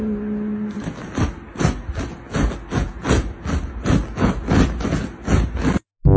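Cat giving one drawn-out call that glides down in pitch, then a run of short hisses, about three a second, while a hand reaches at its paw.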